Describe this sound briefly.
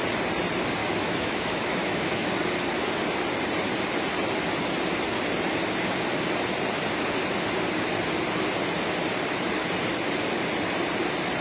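Steady, even rush of falling rain.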